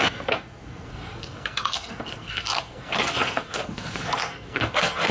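Close-up eating of crunchy corn chips: irregular crisp crunches about every half second as they are bitten and chewed.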